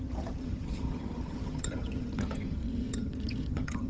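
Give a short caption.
Metal spoons clinking against ceramic soup bowls, with wet slurping of soup, over a low steady hum.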